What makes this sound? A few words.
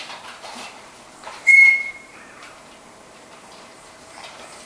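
puppy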